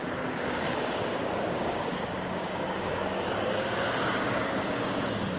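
Cars driving past close by on a road, a steady rush of tyre and engine noise that cuts off suddenly near the end.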